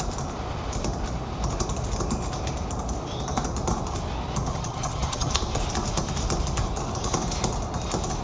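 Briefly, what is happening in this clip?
Fast, continuous typing on a computer keyboard, a steady run of key clicks with no long pauses.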